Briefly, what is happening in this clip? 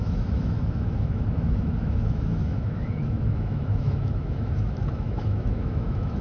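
Mercedes-Benz OM936LA six-cylinder diesel engine of an O500U city bus, heard from inside the passenger cabin as the bus drives.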